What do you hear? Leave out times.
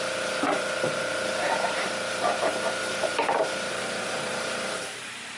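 A cordless drill runs in short bursts driving screws through a metal leg-mounting plate into a hardwood table top. After a cut, a steady hum runs under a few light wooden knocks as a wooden side table is lifted and set onto a box-shaped wooden base.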